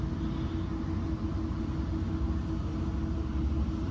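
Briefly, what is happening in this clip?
Metrolink commuter train running, a steady rumble with a constant hum.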